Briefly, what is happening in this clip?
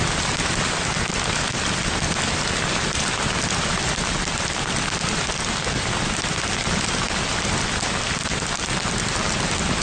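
Steady rain blended with a crackling fireplace: an even hiss of rain with scattered sharp crackles and pops at irregular intervals.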